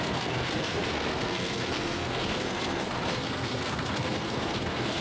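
Spinning red foam-strip brushes of a Ryko SoftGloss XS rollover car wash slapping and swishing against the car's windows and body amid spraying water, heard from inside the car. The loud, dense swishing drops off sharply right at the end.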